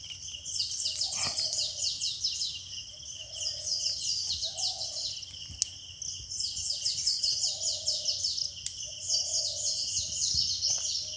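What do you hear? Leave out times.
Morning forest chorus: a steady high-pitched shrill of insects that swells in bouts of rapid pulsing.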